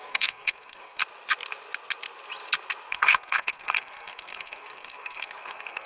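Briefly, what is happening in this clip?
Irregular small metallic clicks and rattles as a compact metal-cased amplifier is taken apart: tiny screws are backed out and set down on the desk, and the case parts are handled.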